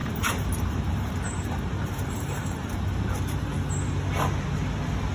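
Dogs at play with a ball: two short, high squeaks, about four seconds apart, over a steady low rumble.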